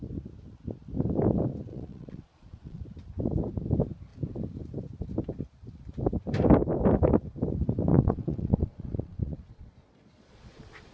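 Gusty wind buffeting the microphone in irregular rushes, with leaves rustling; the strongest gusts come about six and a half to eight and a half seconds in. The wind is picking up.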